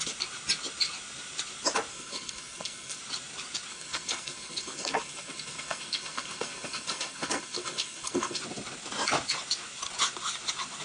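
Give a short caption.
Eating sounds: irregular sharp clicks and taps of a metal fork against a ceramic bowl, with chewing and mouth sounds.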